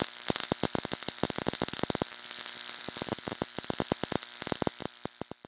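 High-voltage electrical discharge sparking inside a foil-lined glass jar: a steady buzzing hiss broken by rapid, irregular sharp cracks of the sparks. The cracks thin out and the sound fades away near the end.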